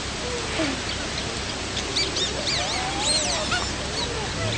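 A troop of geladas calling faintly, many overlapping calls that rise and fall in pitch, with a flurry of higher, looping calls in the middle.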